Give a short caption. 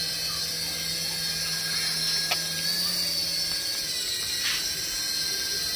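HX708 toy RC helicopter's small electric motors and coaxial twin rotors whining steadily in a high pitch as it hovers.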